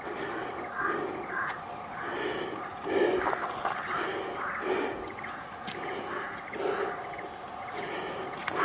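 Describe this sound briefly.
Steady high-pitched drone of jungle insects.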